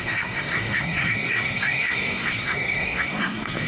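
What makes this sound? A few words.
duck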